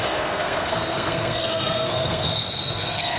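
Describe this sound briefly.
Basketball game on a hardwood gym court.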